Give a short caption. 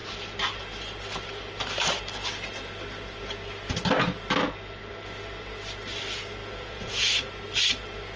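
Small objects being handled and set down on a hard tabletop.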